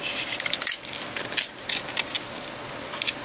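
Plastic parts of a Generations Megatron Transformers figure clicking and snapping as it is transformed by hand, with two loud sharp clicks a little after one second and just before one and a half seconds in, and lighter handling rustle and ticks between.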